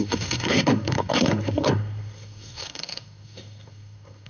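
Handling noise: a quick run of light clicks and knocks for about two seconds as the camera and hands work in among the ATV's plastic footwell panels, then it goes quiet, over a low steady hum.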